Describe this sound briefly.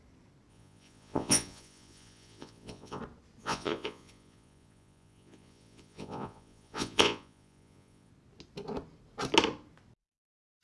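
Hand tools and plastic spring clamps handled on a workbench.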